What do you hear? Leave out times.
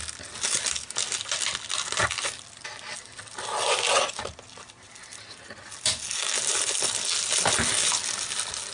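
Clear plastic wrap crinkling and tearing in several bursts as it is slit with a hobby knife and pulled open around a stack of laser-cut wooden sheets.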